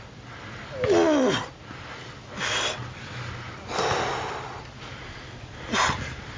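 A man breathing hard with effort during ring dips. About half a second in comes a short strained groan falling in pitch, then three forceful puffs of breath spaced a second or two apart.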